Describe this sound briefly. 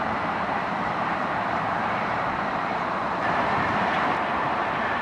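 GO Transit MP40PH-3C diesel locomotive pulling a ten-car bilevel train away: a steady running noise with no horn or single knocks.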